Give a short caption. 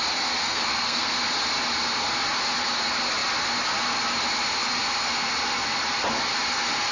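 Large sawmill band saw running loud and steady as short teak logs are fed through it.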